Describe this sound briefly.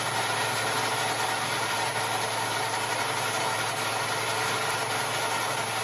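Metal lathe running steadily as a parting tool cuts into a spinning nylon bar, with a steady motor hum.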